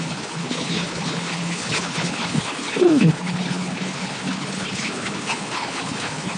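Small dog giving one short whine that falls in pitch, about three seconds in, during rough play with another dog. A faint steady low hum runs beneath.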